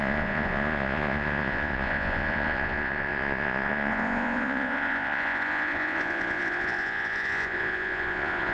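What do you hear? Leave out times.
A racing superbike's engine, heard from on board, under load through corners.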